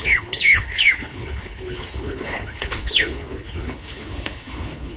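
Small birds chirping: three quick falling whistles in the first second, then a longer falling one about three seconds in.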